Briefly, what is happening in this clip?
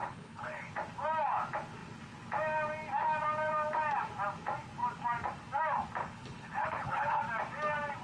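An 1878 Bergmann exhibition tinfoil phonograph plays back a man's voice from the tinfoil through its horn. The speech comes out thin and tinny, with no low tones.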